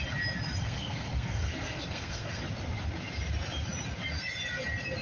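CSX double-stack intermodal freight train's well cars rolling past: a steady rumble of steel wheels on rail, with short, faint high squeals from the wheels.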